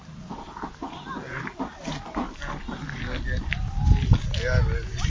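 Distant voices of several people talking and calling out, not close to the microphone, over a low rumble that grows louder about two thirds of the way through.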